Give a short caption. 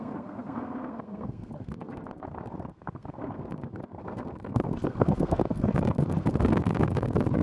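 Wind buffeting a phone's microphone inside a moving car, over road noise.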